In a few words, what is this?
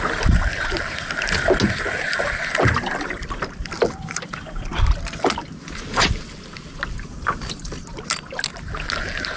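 fishing reel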